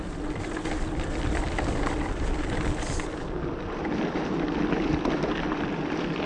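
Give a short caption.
Hardtail e-mountain bike being ridden along a forest trail: steady rolling noise with a continuous hum and many small clicks and rattles from the bike going over rough ground.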